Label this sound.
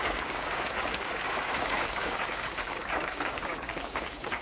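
applause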